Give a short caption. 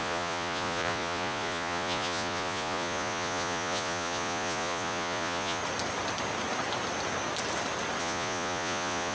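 Steady heavy rain on a metal roof, with fine ticks of single drops scattered through the downpour.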